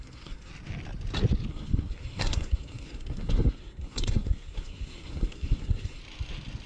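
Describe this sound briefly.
Mountain bike rolling fast over a dirt singletrack: the tyres give a continuous low rumble and hiss, and the bike rattles and knocks sharply over bumps and ruts.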